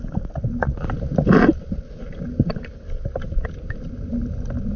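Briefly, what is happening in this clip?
Underwater ambience picked up by a camera in a waterproof housing: a muffled low rumble of moving water with many irregular sharp clicks and knocks.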